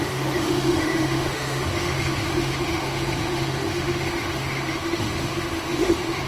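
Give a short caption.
A Creality Ender FDM 3D printer printing: short pitched whines from its stepper motors as the print head moves, over the steady hum of its fans.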